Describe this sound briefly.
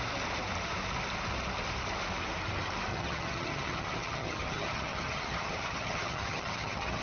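Water gushing from a pipe outlet into a shallow pond.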